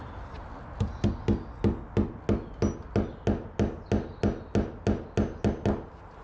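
Claw hammer tapping a cable clip's nail into a brick wall to fix a telephone cable: a steady run of about fifteen quick, light strikes, roughly three a second, starting about a second in.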